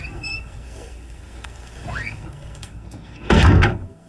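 A wooden interior door bangs loudly near the end, a short cluster of thuds, after a faint rising squeak about two seconds in.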